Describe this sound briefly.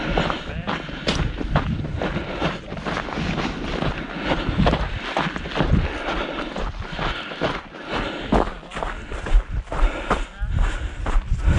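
Footsteps of a person walking at a steady pace over dry, gravelly dirt, crunching through dry grass and brush.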